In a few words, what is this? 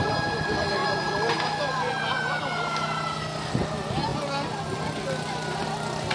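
siren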